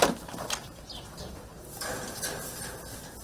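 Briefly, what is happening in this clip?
Birds' wings flapping and wire mesh rattling as birds are handled inside a wire aviary. This comes in several short bouts.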